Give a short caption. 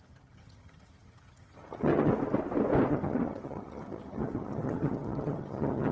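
Thunderstorm: faint steady rain.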